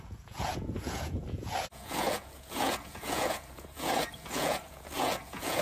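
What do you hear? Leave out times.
Hand-cranked chaff cutter with an iron flywheel chopping green fodder.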